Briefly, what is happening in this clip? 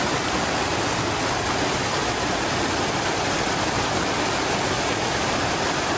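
Waterfall close by: a loud, steady rush of falling water, even and unbroken throughout.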